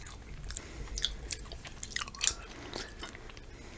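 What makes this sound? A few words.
chewing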